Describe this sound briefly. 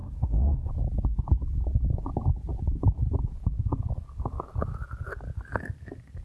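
Hands cupping, rubbing and patting the silicone ears of a binaural microphone. This gives a deep, muffled sound with a dense run of soft pats and skin-on-silicone contact noise, swelling and easing as the palms close over and open from the ears.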